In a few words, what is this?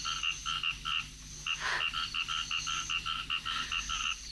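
animal chorus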